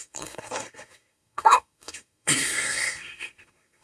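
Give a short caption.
A baby hiccuping.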